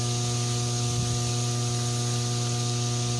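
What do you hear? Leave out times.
Steady electrical mains hum with a series of even overtones, unchanging throughout.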